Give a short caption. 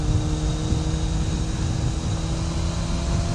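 Yamaha YZF600R's inline-four engine running at steady low revs under way, with low wind and road rumble.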